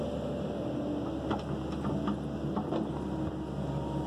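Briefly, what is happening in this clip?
Kobelco SK135SR excavator's diesel engine and hydraulics running under load while digging and swinging, the engine and hydraulic note stepping up and down as the controls are worked. A few light knocks are heard along the way.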